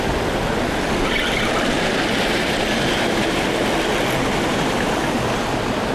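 Steady rush of river water spilling over a low weir and rocks.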